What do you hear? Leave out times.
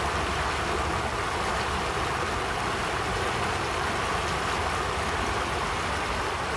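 Steady rush of flowing river water, an even noise with no breaks.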